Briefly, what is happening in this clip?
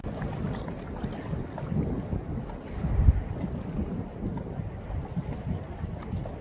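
Wind buffeting the microphone over the wash of choppy loch water lapping against shore rocks.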